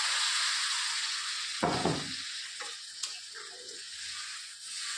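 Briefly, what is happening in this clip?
Water poured into a hot kadai of fried masala hits the oil and sizzles loudly.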